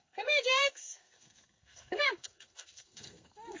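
A dog giving short, high-pitched barks: a quick double bark about half a second in, a single one about two seconds in, and another near the end.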